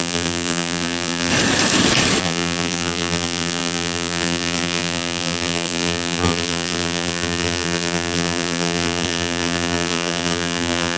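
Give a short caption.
Model train running past on its track: the wheels give a steady rattle with many small clicks over the rail joints.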